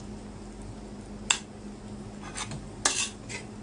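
Metal fork and spoon clinking and scraping on a ceramic plate while cutting and scooping food. One sharp clink comes about one and a half seconds in, then a few lighter clicks and scrapes near the end.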